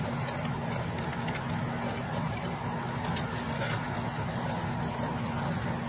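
Felt-tip permanent marker scratching across paper in short, repeated strokes while writing, over a steady low hum.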